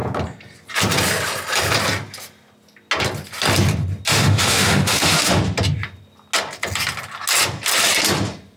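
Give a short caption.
Metal handling noise from a microinverter's steel mounting bracket being fitted onto a rail against corrugated metal cladding: irregular scrapes, rattles and knocks in bursts.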